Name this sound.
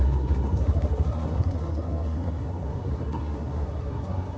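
vehicle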